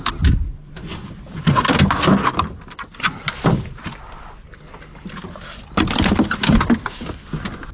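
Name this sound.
boat gear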